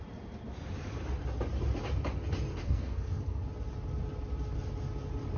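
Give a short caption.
Moving passenger train.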